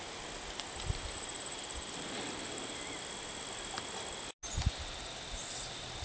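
Outdoor ambience dominated by a steady, high-pitched insect trill, with a few soft low bumps.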